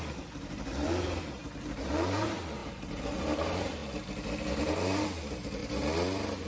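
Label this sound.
race car engine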